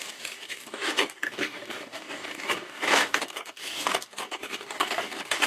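Clear plastic wrapping crinkling and rustling as it is pulled off and around a cardboard box, with the box itself scraping and handled, in an irregular run of crackles.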